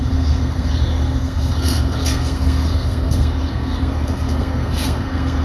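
Steady low outdoor hum with faint, short high bird chirps and a few sharp clicks. The loudest click comes near the end.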